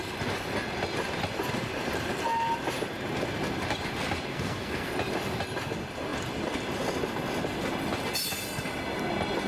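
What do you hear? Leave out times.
Russian long-distance passenger coaches rolling steadily past, their wheels running on the rails.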